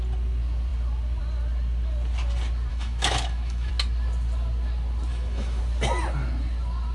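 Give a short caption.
A steady low hum with scattered clicks and knocks over it.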